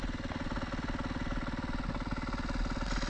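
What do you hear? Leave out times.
Dirt bike engine running and revving up and down as it rides over rutted ground.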